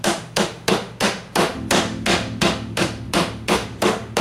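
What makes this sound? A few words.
meat tenderizer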